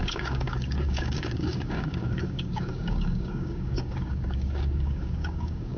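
Close-up chewing of crispy fried chicken breading: many small crunches and wet mouth clicks, with a sharper smack near the end, over a low steady hum.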